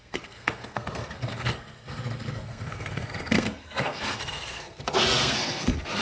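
A box cutter slitting packing tape on a cardboard box, then the cardboard flaps scraping and rubbing as the box is opened. About four and a half seconds in, a louder run of scraping and rustling.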